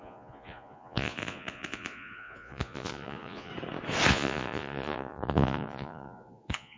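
Scattered knocks, clicks and rustling of people moving about in a church as the Mass ends, with a louder rustle about four seconds in and a couple of thumps after it.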